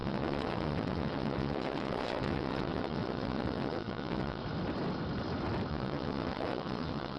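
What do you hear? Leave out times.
Heavy wind buffeting on the microphone over the noise of a moving vehicle on the road.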